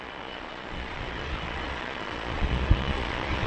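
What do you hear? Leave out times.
Jet engines of a four-engine Boeing 747 on final approach, a steady rushing hiss with a faint high whine that grows louder as the airliner comes closer.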